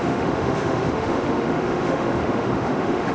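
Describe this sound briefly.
River boat's engine running steadily under way, heard on board as a constant drone with a rushing noise over it.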